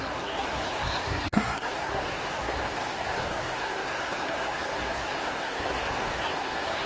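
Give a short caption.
Steady rushing of flowing river water.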